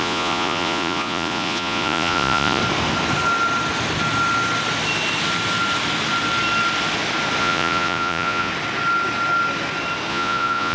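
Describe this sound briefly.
City traffic on a wet street.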